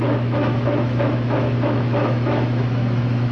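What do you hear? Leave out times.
Metal lathe turning a steel ring while a file wrapped in emery cloth is held against it, giving a fast, even rhythmic rasping over the steady low hum of a rotary phase converter.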